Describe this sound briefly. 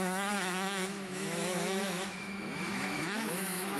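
Small two-stroke youth motocross bikes running on the track, their engines revving up and falling back again and again through the corners, several at once over a steady engine drone.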